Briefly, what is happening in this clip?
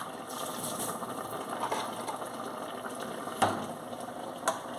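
Kitchen handling sounds: scattered clicks and knocks of dishes, utensils and containers being moved on a counter, over a steady background noise.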